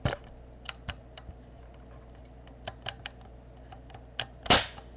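Plastic spring airsoft pistol held up to the microphone, clicking as it is worked and fired: scattered sharp clicks, with one much louder snap near the end.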